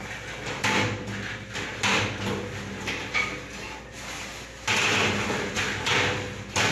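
Square metal supply-air ceiling diffuser scraping and knocking against the ceiling grid as it is pushed and worked into place, in about six short bursts, the loudest about five seconds in.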